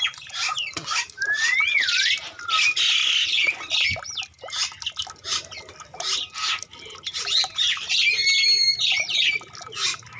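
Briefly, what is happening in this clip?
A chorus of birds calling.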